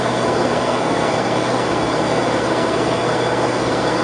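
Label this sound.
sewing machine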